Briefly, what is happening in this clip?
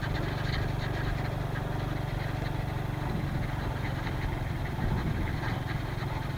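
Motor scooter engine running steadily while being ridden, a low even drone.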